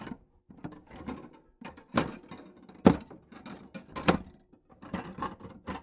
Sound effects > Objects / House appliances
FOODGware-Contact Mic Glass plates moving in the kichen cabin SoAM Sound of Solid and Gaseous Pt 1 Apartment
plate, clank, plates, dishes, kitchen